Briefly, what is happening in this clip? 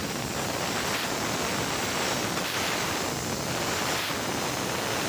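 Fiber laser tube cutting machine cutting a metal tube: the steady hiss of the cutting head's gas jet, with sparking. It starts as a thinner, higher hiss with a couple of sharp clicks.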